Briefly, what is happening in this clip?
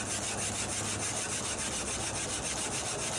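Bamboo fire saw scraping rapidly back and forth across a bamboo fireboard, a steady hard friction scrape.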